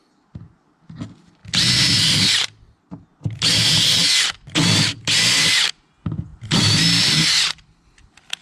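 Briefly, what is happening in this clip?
Cordless drill boring holes through an aluminum square-tube crossbar with a twist bit.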